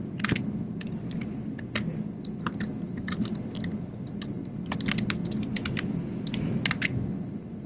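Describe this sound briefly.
Computer keyboard typing: irregular key clicks in short clusters, over a faint steady low hum.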